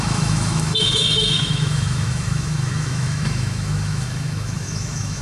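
A steady low engine hum, with a short horn-like toot about a second in.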